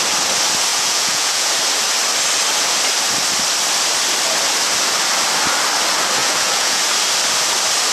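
Steady, even hiss of an Izukyu 8000 series electric train rolling slowly in on the curved approach track.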